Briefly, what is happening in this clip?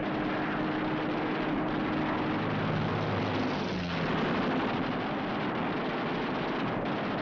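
Fighter-plane machine guns firing in a continuous rattle while strafing, mixed with explosions, over the drone of an aircraft engine.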